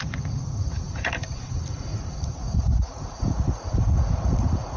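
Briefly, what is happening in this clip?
Scattered sharp metallic clicks from the action of a Stevens Ideal tip-up .22 Short rifle being handled and opened, one of them with a brief ringing tone, over a steady drone of insects.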